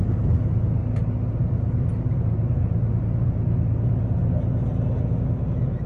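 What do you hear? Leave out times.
Coach bus engine and road noise as heard inside the passenger cabin while driving: a steady low drone.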